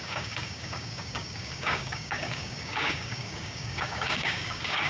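Irregular short rustles and scrapes as a long-pole oil palm harvesting sickle is worked among the palm fronds, a few louder scrapes about halfway through and near the end.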